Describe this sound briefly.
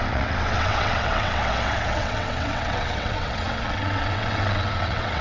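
New Holland L783 skid steer engine running steadily.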